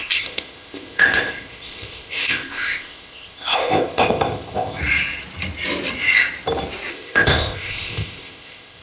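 Steel parts clinking, knocking and sliding on a steel surface plate, with short scrapes of a height gauge scriber marking a centre line across a flat steel bar. Two sharper knocks stand out, about one and a half seconds in and near the end.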